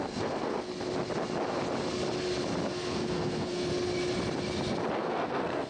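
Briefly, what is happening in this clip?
Airbus A330-200 airliner taxiing close by, its turbofan engines running at low power with a steady drone and a held tone. Wind buffets the microphone now and then.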